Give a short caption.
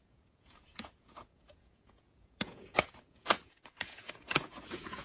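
Hands handling cardboard packaging and small accessories: scattered taps, clicks and rustles of box parts and plastic sticker sheets being picked up and moved.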